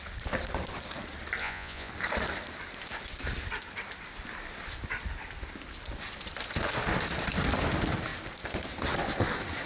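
A small poodle's claws clicking and skittering on a marble floor as it noses and bats a rubber balloon, the balloon rubbing and tapping against its muzzle. There is a louder stretch of scuffling about seven seconds in.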